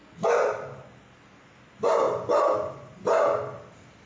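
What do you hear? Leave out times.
Pit bull barking: about a dozen short barks, some single and some in quick pairs.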